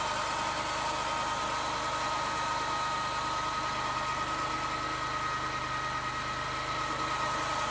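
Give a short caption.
Peterson WPF swingblade sawmill running, its engine and spinning circular saw blade making a steady high whine while the blade is pushed through a stump to cut a slab.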